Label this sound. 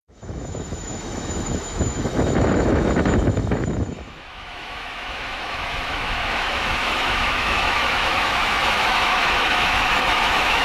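steam locomotive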